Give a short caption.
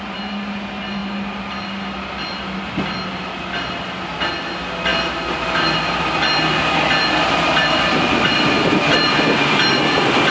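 Union Pacific GE diesel locomotive in dynamic braking, its steady whine growing louder as it approaches.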